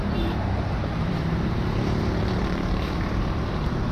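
Steady road traffic noise, the low, even sound of vehicle engines running close by.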